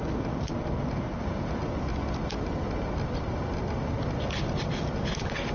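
Steady low rumble of outdoor background noise with a few sharp ticks: one about a second in, one near the middle, and a quick run of several near the end.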